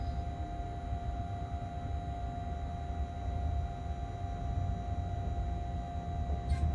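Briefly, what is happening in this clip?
Freight train heard from inside the locomotive cab while running: a steady low rumble with a constant hum and a few sharp clicks.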